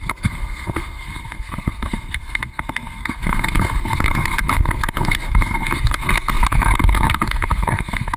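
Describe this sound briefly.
Rubbing, knocking and wind noise from a GoPro strapped to a dog's back as the dog moves around, with many sharp clicks.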